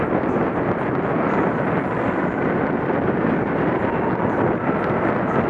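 Steady wind noise on the microphone mixed with the rolling noise of a track bike's tyres on a wooden velodrome track, riding at about 22 mph.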